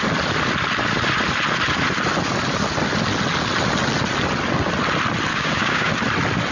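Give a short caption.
Pickup truck driving on a wet dirt road: a steady rushing hiss of tyres on the wet surface, mixed with wind buffeting the microphone held outside the window.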